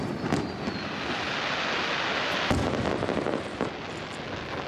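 Aerial firework shells bursting: a sharp bang at the start and another just after, a hissing crackle that builds for about two seconds, then another bang near the middle. The booms echo off the surrounding hills.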